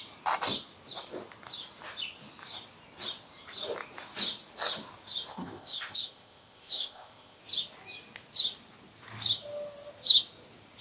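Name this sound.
bird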